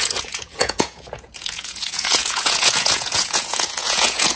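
Pink plastic toy wrapper crinkling and tearing as it is handled and pulled open, with two sharp plastic clicks about a second in.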